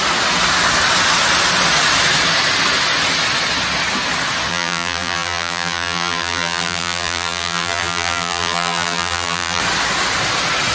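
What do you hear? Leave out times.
Lionel O gauge model trains running on metal three-rail track, a steady even whirr that swells slightly now and then.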